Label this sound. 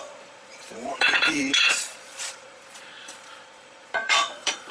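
metal parts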